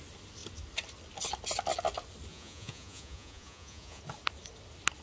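Light scattered ticks and rustling from baby vervet monkeys scrambling over branches, with a short burst of scratchy sounds about two seconds in.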